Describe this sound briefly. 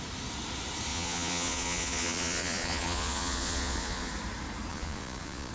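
A vehicle passing close by.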